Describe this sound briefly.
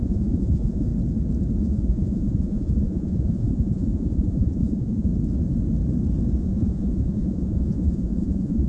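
Steady low rumble heard inside the cabin of a Boeing 737-800 taxiing, its CFM56 engines at low thrust, with no rise in power.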